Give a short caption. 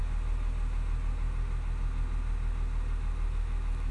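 Freshly overhauled Volvo D7E six-cylinder diesel in an L120F wheel loader idling steadily at low idle, about 770 rpm, heard from inside the cab.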